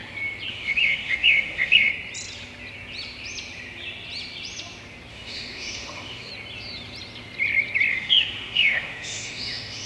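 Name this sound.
bird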